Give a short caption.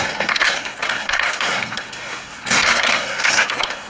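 Stiga Play Off table hockey game in fast play: quick, irregular plastic clicking and clattering as the control rods are pushed and twisted and the puck is hit against the figures and boards, with a few louder bursts of clatter.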